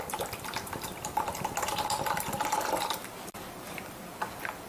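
Pear juice pouring from a can into a soy-sauce marinade in a stainless steel bowl, with many small splashes and clicks for about three seconds. After that come quieter scattered ticks as a spatula stirs the liquid.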